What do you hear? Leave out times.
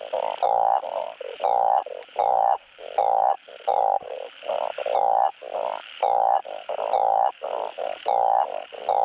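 Male balloon frog (Glyphoglossus molossus) giving its advertisement call to attract mates.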